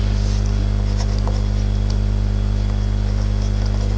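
Steady low electrical hum in the recording, with a few faint light ticks and scrapes of a stylus on a pen tablet as handwriting starts.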